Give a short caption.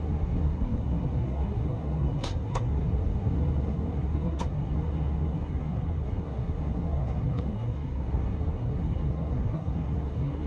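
Steady low rumble inside an Airbus A320 cockpit as the airliner rolls off the runway onto a taxiway after landing.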